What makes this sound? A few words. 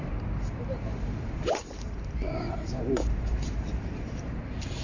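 golf club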